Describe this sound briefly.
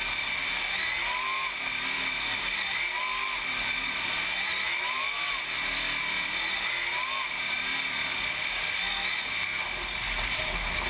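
Dirt-track race car's engine heard from inside the cockpit while on track.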